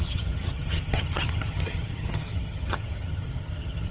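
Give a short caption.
Car engine idling steadily, a low even hum.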